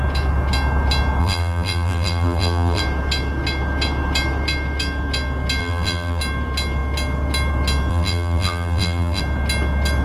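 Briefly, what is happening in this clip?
Amtrak GE P42DC diesel locomotive approaching and sounding its multi-chime air horn in the long-long-short-long pattern, the standard grade-crossing warning. The pitch of the last long blast drops as the locomotive reaches and passes.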